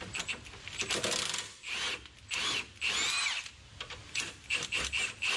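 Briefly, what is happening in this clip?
Milwaukee cordless impact wrench driving bolts on the rear suspension, in four bursts of motor whine.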